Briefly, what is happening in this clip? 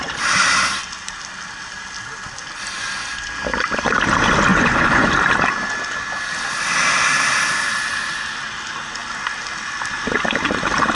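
Scuba diver breathing through a regulator underwater: a thin hiss on each inhale.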